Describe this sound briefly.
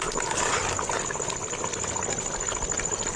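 Chicken curry simmering in a metal pot, bubbling and crackling steadily.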